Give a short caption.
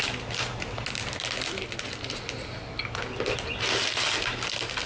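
Plastic inner wrapper of a Pepero snack box crinkling as it is handled.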